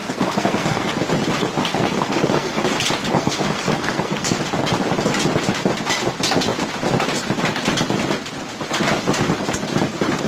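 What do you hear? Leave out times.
Heavy hail and rain pelting down on pavement and parked cars: a dense, steady hiss packed with countless sharp ticks of hailstones striking.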